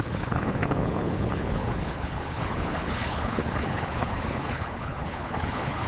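Wind rushing over the microphone of a moving motorcycle, with a steady low rumble of the engine and road underneath.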